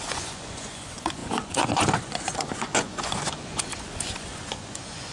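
Handling noise from a camera rubbing and knocking against a shirt: an irregular run of clicks and rustles, busiest from about one to four seconds in.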